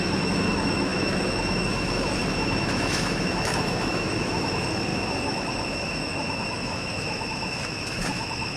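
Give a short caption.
Steady drone of insects, two constant high tones over a low outdoor background, with a few soft taps and rustles here and there and faint chirping.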